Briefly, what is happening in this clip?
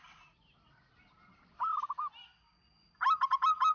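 Zebra dove (perkutut) cooing: several short phrases of quick rolling notes.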